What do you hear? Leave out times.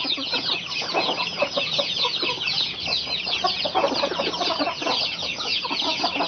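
A flock of young chicks peeping nonstop, a dense chorus of short, high, falling chirps. Under it runs irregular tapping of beaks pecking feed from a wooden trough.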